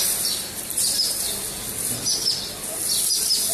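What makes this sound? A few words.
swallow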